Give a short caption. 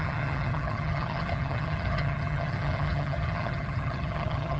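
Small DC diaphragm water pump running with a steady hum, pumping water through the tubes of a DIY cooler.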